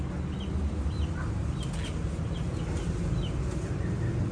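Scattered short chirps from small birds over a steady, loud low rumble.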